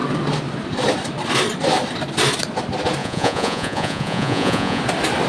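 Background noise of a busy fast-food counter: a steady hum with a few short rustles and clatters of handling, bunched about one and a half to two and a half seconds in.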